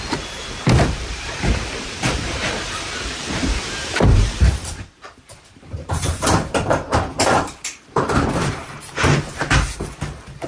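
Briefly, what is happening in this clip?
A string of knocks and clunks from a car door being opened and shut and gear being handled.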